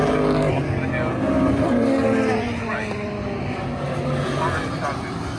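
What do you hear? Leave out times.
V8-engined race cars passing one after another through a corner, each engine note rising and falling as the car goes by.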